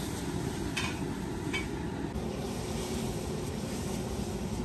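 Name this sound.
stirring pan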